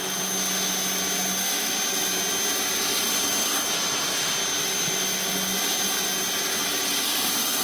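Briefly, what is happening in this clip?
Pressure washer running with a Ryobi surface cleaner attachment, its spinning spray bar blasting water onto concrete under the hood: a steady machine whine over a hiss of spray.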